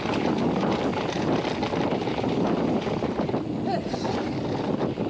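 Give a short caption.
Electric mountain bike riding down a dirt forest trail: tyre noise on the dirt with frequent rattles and knocks from the bike over roots and bumps.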